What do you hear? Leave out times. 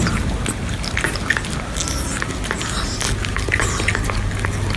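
Pomeranian mother dog licking and biting at the amniotic sac of her newborn puppy: a string of faint, irregular wet clicks and smacks as she tears the sac open and cleans the pup.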